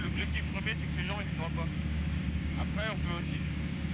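Steady drone of a single-engine light aircraft's engine and propeller heard inside the cockpit, under a man talking.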